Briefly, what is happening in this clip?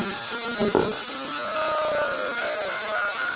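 Steady hiss of meat sizzling on a charcoal table grill.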